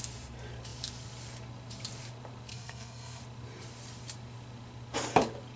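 Wide-tooth comb drawn through wet, detangled curly hair: faint, short scratchy strokes roughly once a second. A louder sharp knock comes about five seconds in.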